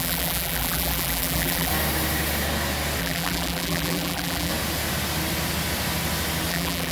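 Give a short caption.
Large vertical band sawmill running and sawing a log: a steady deep machine hum.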